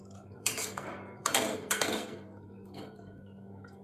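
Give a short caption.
A steel spatula clinking and scraping against a steel bowl and a nonstick pan as fried potato cubes are tipped into pea curry and stirred in. The knocks and scrapes come in short clusters with pauses between.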